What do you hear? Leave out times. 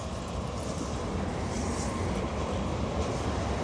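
An ET22 electric freight locomotive approaches and passes.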